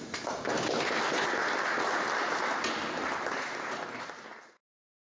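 Audience applauding, a dense patter of clapping that swells about half a second in, then fades away and cuts off just before the end.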